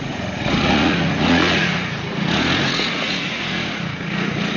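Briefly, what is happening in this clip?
Small three-wheeled ATV engine running and revving up and down as it is ridden around.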